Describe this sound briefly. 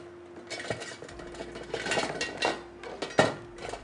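Metal kitchen utensils clattering: several sharp knocks and clinks as spatulas and spoons are handled in a utensil holder.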